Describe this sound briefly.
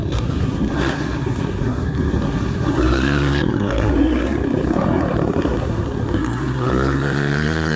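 Dirt bike engine revving hard on a motocross track, its pitch climbing and dropping with throttle and gear changes as the bike rides past.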